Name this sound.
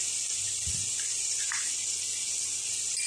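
frying pan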